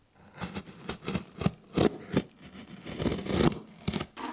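Stanley utility knife slicing through packing tape and cardboard: a sharp click just after the start, then an irregular run of short scraping, tearing strokes as the blade is drawn along the box seams.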